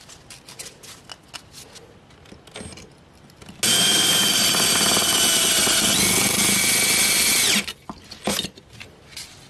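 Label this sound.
drill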